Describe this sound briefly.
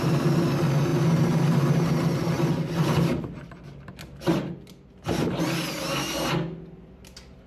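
Cordless drill drilling a hole through the rusty sheet-steel bottom of a charcoal grill.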